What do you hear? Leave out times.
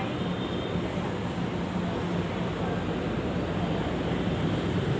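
LRT-1 light-rail train running through an elevated station, heard from on board.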